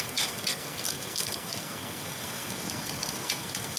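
A cardboard card box being cut open with a dull box cutter and handled: a quick run of short scratches and clicks in the first couple of seconds, and two more near the end, over a steady hiss.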